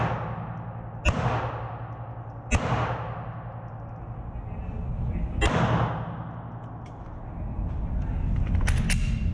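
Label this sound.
handgun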